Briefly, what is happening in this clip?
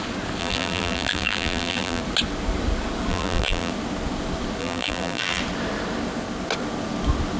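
Eurasian coots calling.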